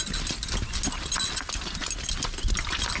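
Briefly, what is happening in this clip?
A mule's hooves clip-clopping at a walk on a dirt track, with irregular sharp clicks and knocks throughout.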